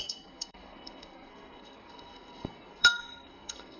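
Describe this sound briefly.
Metal spoon clinking against a ceramic pickle jar as mango pickle is spooned in.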